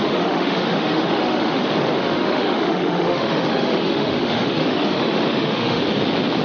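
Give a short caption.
Wind noise from the airflow of a hang glider in flight rushing over the camera's microphone: a loud, steady rush.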